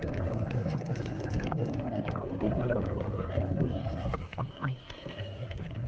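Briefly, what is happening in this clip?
Underwater noise picked up through a camera housing: scuba exhalation bubbles rumbling and gurgling, with scattered short clicks.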